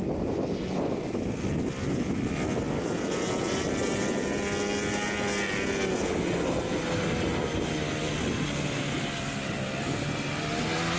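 Engine of a radio-controlled model airplane running in flight, its pitch bending up and down as it passes and changes speed, with wind noise on the microphone at first.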